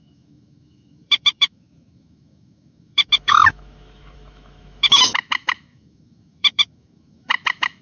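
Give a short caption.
Common moorhen calling.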